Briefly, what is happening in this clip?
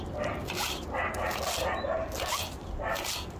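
Kitchen knife chopping fresh parsley on a wooden cutting board.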